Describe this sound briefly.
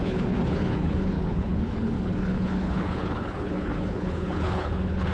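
Steady low mechanical hum from the Leitner detachable quad chairlift's terminal machinery. Over it, skis slide and scrape on groomed snow as the skier glides off the unload ramp, with wind on the microphone.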